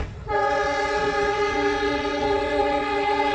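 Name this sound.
train horn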